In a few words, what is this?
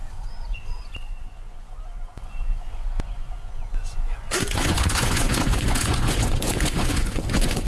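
turkey wings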